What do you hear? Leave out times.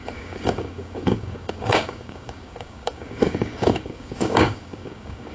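Small toggle switch on a model railroad layout being flipped by hand to throw a turnout.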